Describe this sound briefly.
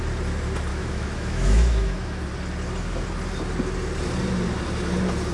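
Jeep Cherokee XJ's engine running at low revs as the 4x4 crawls up a rutted dirt gully, steady throughout.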